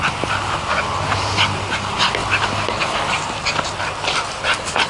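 A poodle's quick breathing and sniffing, short breathy puffs a few times a second, with two sharp clicks just under three seconds in.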